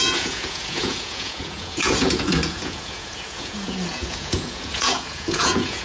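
A steel spoon stirring and scraping a thick potato curry in a steel wok, knocking against the pan several times, over a faint frying sizzle.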